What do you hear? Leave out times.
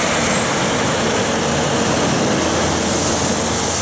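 Heavy trucks with trailers driving past one after another on a wet road.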